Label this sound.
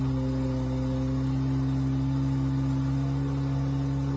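car engine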